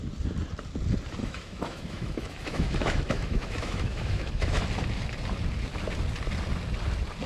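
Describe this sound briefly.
Mountain bike riding down a dry-leaf-covered dirt trail: tyres rolling through fallen leaves and over dirt and roots, wind buffeting the camera microphone, and frequent knocks and rattles from the bike.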